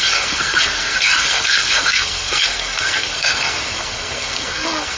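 Steel spatula scraping and stirring in a wide aluminium uruli as ginger, curry leaves and dried red chillies fry in oil, with a light sizzle; the ginger is browning. Quick scrapes for about three and a half seconds, then the stirring stops and only a faint sizzle remains.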